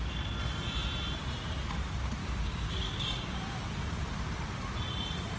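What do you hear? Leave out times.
Busy city road traffic: a steady rumble of passing cars and motorbikes, with vehicle horns honking on and off.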